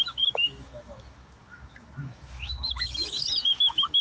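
Small songbirds chirping: a few chirps near the start, then a quick run of repeated high chirps with some twittering through the second half.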